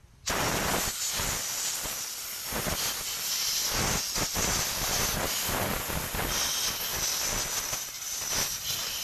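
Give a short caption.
Compressed-air blow gun hissing as it blows dirt out of a small-engine carburetor's passages during a carb cleaning.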